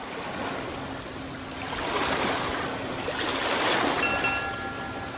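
Ocean surf washing on a shore, a steady hiss of breaking waves that swells and eases. A few faint thin tones come a little past four seconds in.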